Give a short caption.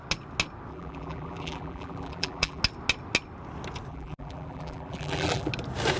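Hammer tapping a screwdriver used as a chisel to chip stucco away from the edge of an opening.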